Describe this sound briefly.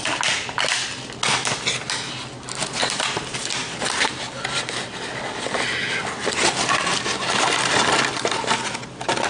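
Small cardboard trading-card box being torn open by hand, its paper wrapping peeled back and the stack of cards pulled out: irregular crackling, tearing and clicking.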